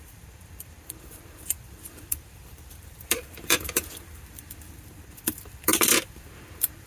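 Light scattered taps and clicks of cardstock pieces being handled and pressed down on a craft mat, with a short louder rustling clatter about five and a half seconds in.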